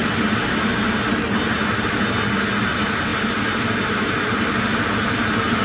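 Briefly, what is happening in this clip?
Cordless drill turning a 3-inch hole saw at low speed as it cuts into the thin plastic wall of a storage tub: a steady whirring grind that grows gradually louder.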